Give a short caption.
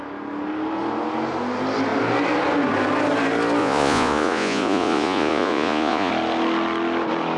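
McLaren M8E Can-Am car's 7.2-litre V8 accelerating hard past the listener.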